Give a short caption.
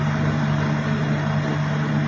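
Sodick 408 sinker EDM machine running, its power-supply cabinet giving a steady low electrical hum over an even whir of cooling fans, with no change in pitch or level.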